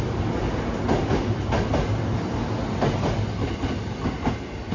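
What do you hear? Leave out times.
Hankyu 1300 series electric train accelerating along the platform.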